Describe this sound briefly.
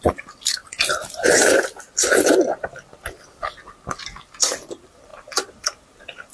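Close-miked eating of braised sheep's head.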